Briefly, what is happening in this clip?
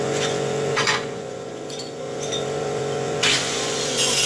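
Rough scraping strokes of a hand tool over a stone-and-cement wall.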